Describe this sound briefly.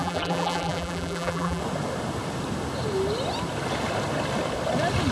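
Lake water lapping and splashing around kayaks at the shoreline, a steady noisy wash.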